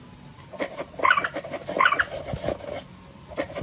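A cat game on a tablet giving short squeaky bursts, with a cat's paws tapping and swiping on the touchscreen. The taps come in quick clusters, with squeaks about a second and two seconds in and again at the very end.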